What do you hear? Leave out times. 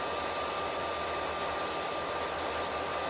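Diesel-electric freight locomotives running steadily with a constant whine.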